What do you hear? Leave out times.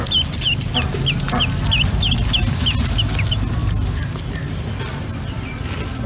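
Ducklings peeping.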